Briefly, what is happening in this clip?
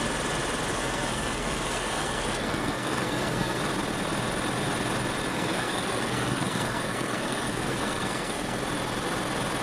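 Helicopter cabin noise in flight.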